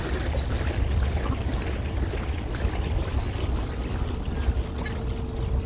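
Wind buffeting the microphone with a steady low rumble. Faint footsteps crunching on stones fade off in the first couple of seconds, and a faint steady hum comes in near the end.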